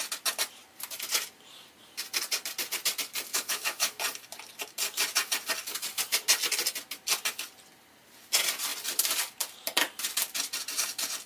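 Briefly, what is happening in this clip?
A chopstick being poked and worked into coarse granular bonsai substrate in a pot, a fast, gritty clicking and rattling of the grains, with a couple of brief pauses. This is chopsticking the soil in while backfilling around the roots after a repot.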